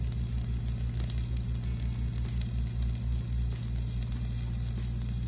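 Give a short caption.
Gas-shielded flux-cored arc welding on steel pipe: the arc crackles and sizzles steadily over a steady low hum.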